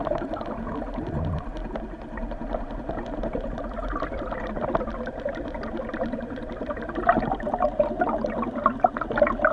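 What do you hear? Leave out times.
Underwater recording of a wooden trolling wobbler being towed: water rushing past with a steady hum, and many small rapid clicks from the lure's built-in rattle.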